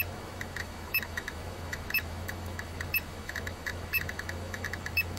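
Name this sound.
Geiger counter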